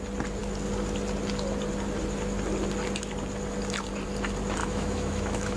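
A steady low rumble fills the sound and comes up suddenly at the start, with scattered faint clicks and crunches of people chewing crispy fried cheese-potato snacks.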